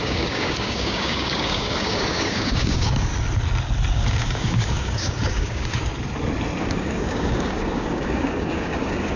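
Steady outdoor rushing noise of wind and creek water. A few sharp knocks of handling come about two and a half seconds in, followed by a low rumble of wind on the microphone.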